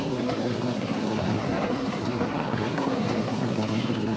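Fishing boat's engine running with a steady, even drone, over the rush of churning water alongside the hull.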